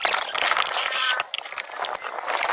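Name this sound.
cordless drill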